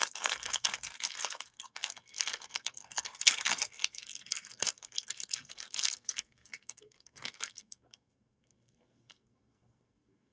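Wrapper crinkling and rustling in irregular bursts as a packaged s'more is unwrapped by hand; it stops about eight seconds in.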